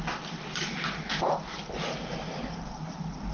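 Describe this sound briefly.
Small bonsai scissors snipping the leaves off a lemon tree, leaving the petioles on, with light leaf rustling.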